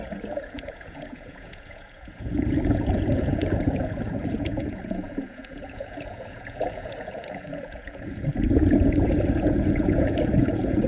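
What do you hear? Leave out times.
Scuba regulator exhaust bubbles heard underwater.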